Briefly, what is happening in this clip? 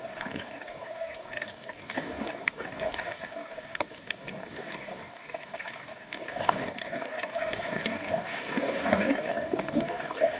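Seawater sloshing and gurgling around a camera held in the water while swimming, swelling and fading irregularly.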